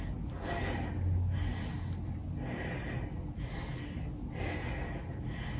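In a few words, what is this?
breathing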